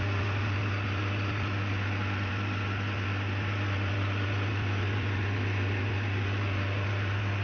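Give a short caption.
Metal lathe running, turning down the welded rear axle shaft of a Massey Ferguson 240 tractor: a steady low hum with an even hiss of cutting.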